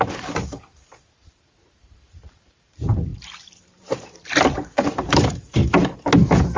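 Fishing net being hauled by hand over the side of a small boat: the wet net rustles and knocks against the hull in irregular thumps. One burst comes first, then a pause of about two seconds, then a quick run of knocks that grows louder toward the end.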